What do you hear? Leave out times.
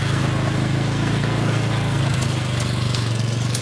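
Four-wheeler (ATV) engine running steadily as it drives along a trail.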